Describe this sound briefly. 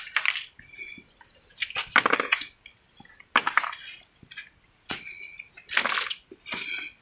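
A few sharp clicks and knocks from handling kitchen things.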